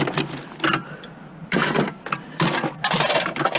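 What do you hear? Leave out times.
Scrap being broken apart by hand: irregular knocks, clanks and clatter of parts being pulled and dropped.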